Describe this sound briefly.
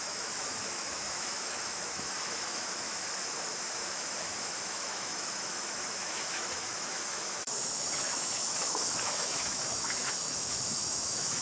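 Shallow river water splashing around the legs of people wading through it, over a steady rushing hiss of water.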